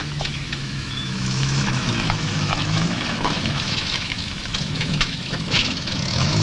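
A motor vehicle's engine running, a steady low drone, with a scatter of small clicks and crackles over it.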